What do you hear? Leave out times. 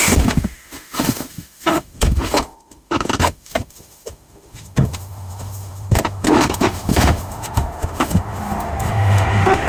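Split firewood knocking and clattering as pieces are tossed off a truck onto a pile, in repeated sharp knocks.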